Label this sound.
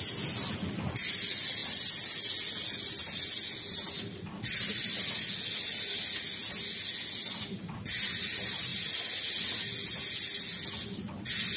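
packaging machine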